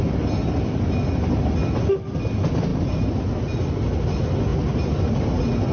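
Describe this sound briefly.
Harz narrow-gauge 2-10-2T steam tank locomotive 99 7245-6 running along the track with its train, a steady rumble of running noise.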